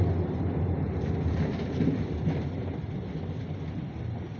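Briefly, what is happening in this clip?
PAZ Vector Next city bus under way, heard from inside the cabin: engine running with a steady low drone over road noise.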